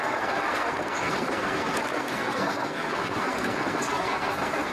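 Steady running noise of a train carriage on the rails, heard from inside the moving car.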